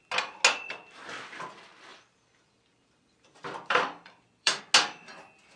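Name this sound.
gas torch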